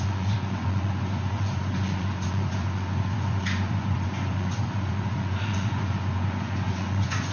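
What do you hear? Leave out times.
Steady low electrical machine hum with an even background rush, unchanging throughout, with a few faint ticks.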